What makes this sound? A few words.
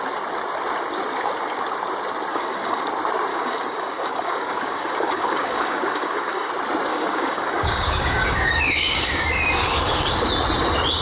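bird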